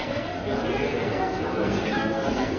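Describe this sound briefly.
Crowd chatter.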